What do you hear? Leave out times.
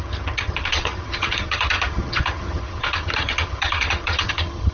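Typing on a computer keyboard in irregular bursts of quick keystrokes with short pauses between them, over a steady low hum.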